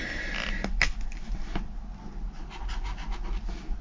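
Cap worked off a Tombow ABT N15 dual brush pen, with a sharp click about a second in, then the pen's brush tip drawn across sketchbook paper in a quick wavy swatch, a run of soft scratchy strokes.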